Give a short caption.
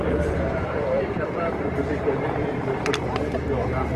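A propeller-driven light aircraft flies past with its piston engine droning steadily.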